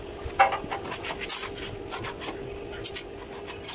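Scattered light metallic clicks and knocks as a curved steel sheet is handled and positioned against a steel stair frame, the sharpest about one and a half seconds in, over a steady faint hum.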